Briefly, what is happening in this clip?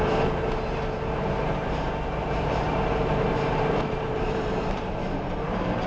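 Cabin noise of an articulated city bus under way.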